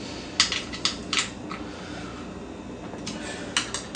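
Light metallic clicks and scrapes of bolts being turned and tightened with a small hand tool through a barstool's chrome mounting plate into the underside of the seat. A handful of clicks come in the first two seconds and another cluster near the end.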